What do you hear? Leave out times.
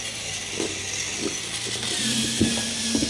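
Battery-powered motorized toy train engines running on plastic track: a steady whirr of small motors and gears, with a few scattered clicks.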